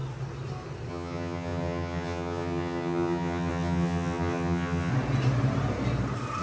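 Walk-in cooler's refrigeration unit running: a steady low hum with the whir of fans, which drops away near the end.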